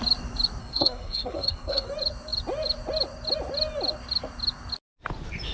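A series of short hooting calls over a steady, rhythmic high chirp that repeats about three times a second. Both cut off abruptly about four and a half seconds in.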